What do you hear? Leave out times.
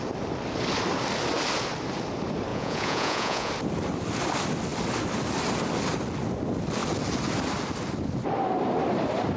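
Wind buffeting the microphone over choppy water.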